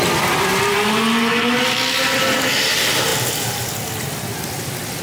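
A motor vehicle's engine revving as it passes close by, its pitch rising over the first three seconds and then fading. Underneath is a steady sizzle of beef patties shallow-frying in hot oil in a wide flat pan.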